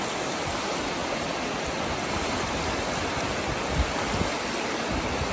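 Small sea waves washing in over shallow water at the shoreline: a steady hiss of surf. A few short low wind buffets on the microphone from about two-thirds of the way through.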